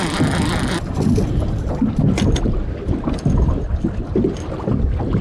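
Wind hiss on the microphone that drops off about half a second in, then water slapping against a small metal boat's hull with scattered clicks and knocks from a baitcasting reel and line being handled as a hooked fish is brought in.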